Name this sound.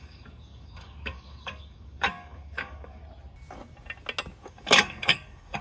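hand tools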